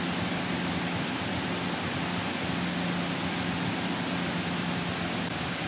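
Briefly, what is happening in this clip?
Cessna 172 Skyhawk in level cruise: the steady drone of its single piston engine and propeller mixed with rushing wind.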